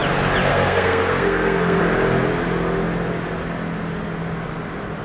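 A motor vehicle's engine running close by, a steady hum that fades gradually over the last few seconds as it moves away.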